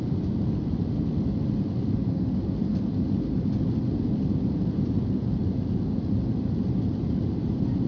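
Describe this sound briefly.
Steady cabin noise inside an Air India jet airliner coming in to land: an even, deep rumble of engines and rushing air.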